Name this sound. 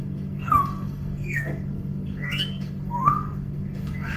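parrot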